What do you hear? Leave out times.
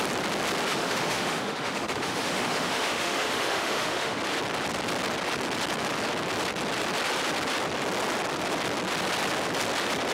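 Steady, loud rush of wind buffeting the microphone on the open deck of a ferry under way, mixed with the wash of the sea streaming along the hull.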